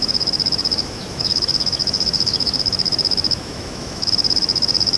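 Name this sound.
insect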